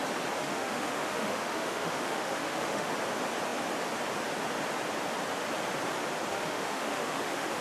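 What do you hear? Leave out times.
Whitewater river rapids rushing, a steady, unbroken noise of churning water.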